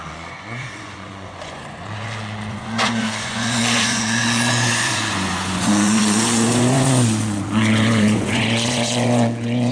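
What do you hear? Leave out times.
VW Golf rally car's engine at full throttle on a gravel stage, its note rising and dropping repeatedly with the gear changes and lifts.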